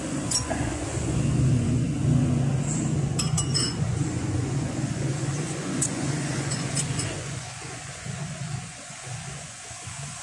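Metal spoon clinking against a soup bowl while eating: a single clink, then a quick run of three, then a few more later, over a low steady background hum.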